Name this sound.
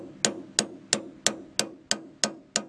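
hammer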